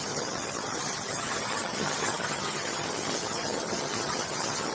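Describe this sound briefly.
Water gushing out of a fish-stocking tank's outlet, pouring down a black plastic tarp chute and splashing into a lake in a steady rush as the fish are released.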